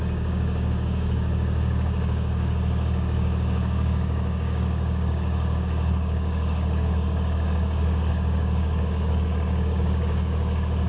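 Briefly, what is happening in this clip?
Kubota D1105 three-cylinder diesel engine of a tower-light generator set running at a steady speed, driving the generator with the lamps lit.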